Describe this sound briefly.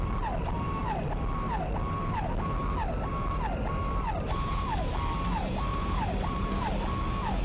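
Ambulance siren sounding in a rapid repeating cycle, each a held high note that drops sharply. It is heard from inside the moving vehicle's cab, over a steady low rumble of engine and road noise.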